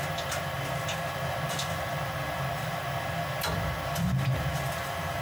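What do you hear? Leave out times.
Lennox SLP98UHV gas furnace's multi-speed draft inducer running steadily at about 70 percent speed during the pre-purge, a hum with several fixed tones.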